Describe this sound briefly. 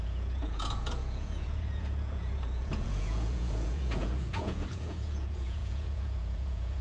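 Dump truck's diesel engine idling steadily.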